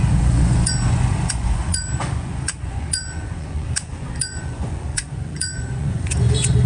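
Zippo lighter's hinged brass lid being flicked open and snapped shut over and over. A dozen or so sharp metallic clicks, each with a short bright ringing ping, come every half second to a second. It is the lid sound that the seller calls good on this unrepaired 2008 lighter.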